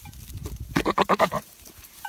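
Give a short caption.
Buck goat's courtship calls to a doe.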